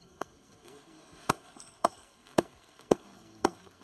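A wooden stick beating roasted green sorghum heads (hurda) on a cloth over the ground, in sharp, even knocks about twice a second that thresh the grains loose from the stalks. The knocks begin about one and a half seconds in.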